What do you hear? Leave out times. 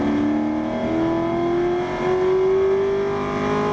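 C7 Corvette's 6.2-litre LT1 V8 with a loud exhaust, heard from inside the cabin, pulling hard through the gears of its manual gearbox.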